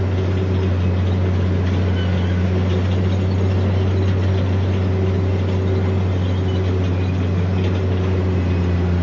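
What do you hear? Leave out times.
Diesel engine of a heavy earthmoving machine running steadily at constant speed, with a low hum.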